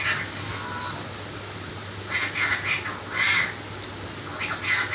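Pet parrot giving a series of short, scratchy calls, some single and some in quick clusters, over a steady low hum.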